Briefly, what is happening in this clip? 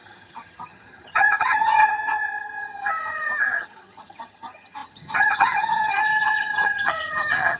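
Bantam Wyandotte and German Langshan roosters crowing in turn. There are about eight crows.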